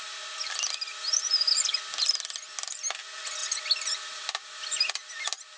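A metal hand tool clicking sharply about a dozen times, unevenly spaced, as it presses fasteners into the back of a wooden picture frame. A steady hum runs underneath.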